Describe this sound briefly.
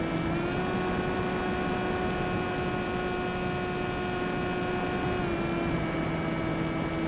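Electric motor and propeller of an FPV model aircraft, heard through its onboard camera, running with a steady whine over wind rush.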